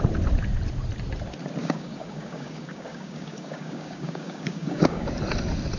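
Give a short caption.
Wind buffeting the microphone with a steady low rumble, plus scattered knocks and clicks from handling fishing tackle.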